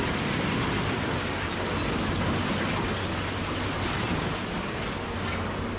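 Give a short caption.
A machine's engine running steadily, with loud rattling and clattering over it.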